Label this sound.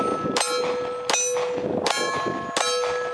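pistol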